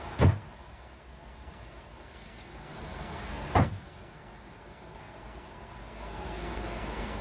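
Two heavy thuds, about half a second in and again about three and a half seconds in, as mesh bags of split firewood are dropped onto a wooden deck. A steady low vehicle rumble runs underneath and grows louder toward the end.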